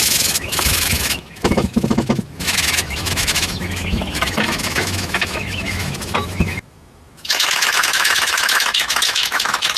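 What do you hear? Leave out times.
Steel bracket parts being wiped down with a cloth: cloth rubbing along the metal, with scattered clicks and knocks as the pieces are handled and set on the steel table.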